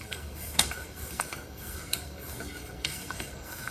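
Hand floor pump being worked on a basketball: faint, irregular clicks, with a short hiss about three seconds in.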